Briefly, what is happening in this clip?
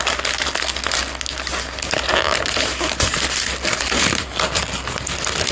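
Paper bag being crinkled and crumpled by hand: a dense, irregular crackle of crisp rustles that goes on without a break, starting just after a brief moment of silence.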